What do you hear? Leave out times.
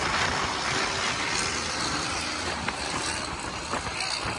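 Truck engines running under load as a chain of vehicles tows a stuck fire truck up a hill.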